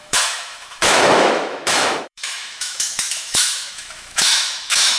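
Rifle shots from several shooters on an indoor firing range, coming irregularly, about eight in five seconds. The loudest, about a second in, has a long echoing tail; the rest are sharp, short cracks.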